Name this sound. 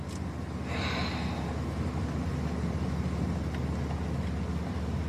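car interior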